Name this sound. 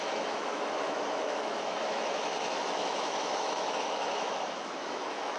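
truck engine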